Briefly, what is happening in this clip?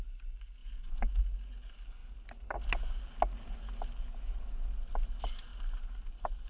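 Mountain bike ridden fast down a rough dirt singletrack: a heavy low rumble of wind and riding noise on the microphone.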